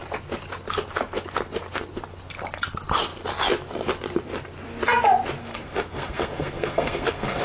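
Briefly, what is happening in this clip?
A person chewing a bite of battered, deep-fried seaweed roll filled with glass noodles.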